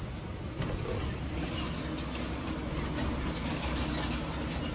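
Truck cab while driving at highway speed: the diesel engine runs steadily under road and tyre noise.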